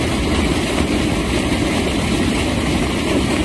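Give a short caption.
Water gushing steadily from an outfall at a seawall into the sea, a constant rushing sound that does not let up.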